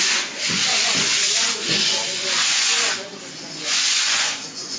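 Brooms sweeping rainwater across wet paving: a series of long scraping swishes, about one a second, with voices faintly behind.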